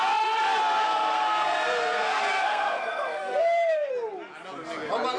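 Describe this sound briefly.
A crowd of people shouting and hollering together, loud.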